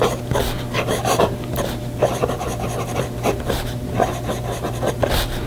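Flexible italic fountain pen nib scratching across paper while words are written in cursive, in short, irregular strokes.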